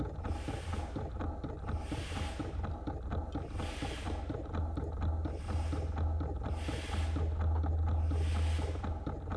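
Performance sound-art machines running: a steady low rumbling drone with a rhythmic hissing burst about every second and a half.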